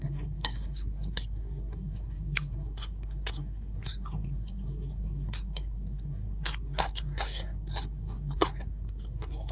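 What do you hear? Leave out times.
Close-up mouth sounds of eating fried fish and rice by hand: chewing, with many short wet clicks and small crunches scattered irregularly, over a steady low hum.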